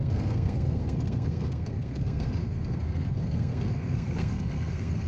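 A vehicle travelling along a dirt road: a steady low rumble of engine and road noise with scattered rattles and clicks.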